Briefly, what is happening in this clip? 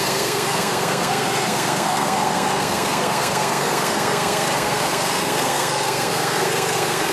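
Massey Ferguson riding lawn mower's small engine running loud and steady under load while its rear tyre spins in the mud.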